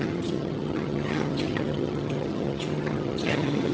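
Close-miked eating sounds: irregular wet squishes and smacks from rice and pork curry being mixed by hand and chewed, over a steady low hum.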